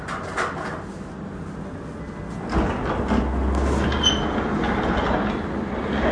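Heavy wooden entrance door being pulled open by its long bar handle: a low rumble as it moves, with a sharp click partway through.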